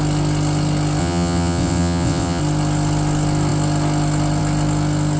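DeLonghi coffee machine's pump humming steadily while it pushes espresso out through the spout.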